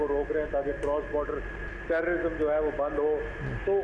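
Speech only: a man talking over a telephone line, his voice thin and cut off at the top, with a faint steady tone behind it.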